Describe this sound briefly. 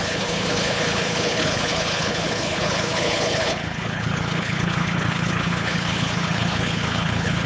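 1972 Massey Ferguson 165 tractor's Perkins AG4.212 four-cylinder gas engine running steadily at idle. Its sound changes abruptly several times.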